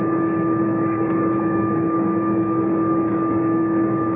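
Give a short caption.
Steady cabin noise of an Airbus A320 taxiing, engines at idle: an even rumble with a constant low hum and a few fainter steady higher tones.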